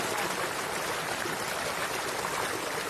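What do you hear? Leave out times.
Stream water rushing and splashing steadily as it pours over stones into a woven fish trap (panai pari).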